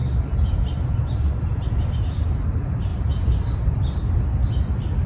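Short, high bird chirps, a few each second, over a steady low rumble.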